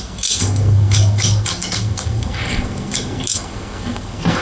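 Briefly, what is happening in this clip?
Hair-cutting scissors snipping through dry hair, many quick sharp cuts in irregular clusters.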